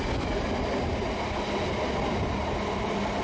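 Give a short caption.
Container wagons of a long freight train rolling steadily past, the wheels rumbling and clacking over the rail joints, with a few faint high steady tones above the rumble.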